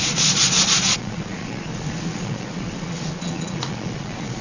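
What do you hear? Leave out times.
A sanding stick rubbed back and forth along the stacked edges of vegetable-tanned leather card slots, smoothing the edges. It comes in several runs of quick scratchy strokes.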